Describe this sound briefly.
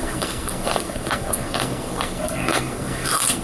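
A person biting and chewing raw carrot.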